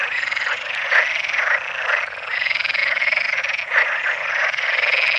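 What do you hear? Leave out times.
A chorus of Perez's frogs (Iberian water frogs) calling, many calls overlapping without a break.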